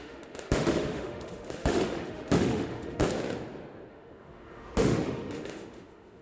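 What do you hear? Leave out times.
Fireworks going off overhead.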